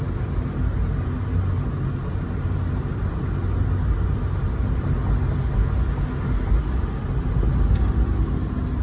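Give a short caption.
Steady low rumble of a car's engine and running gear, heard from inside the car's cabin.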